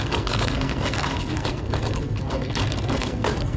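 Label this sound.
hair rustling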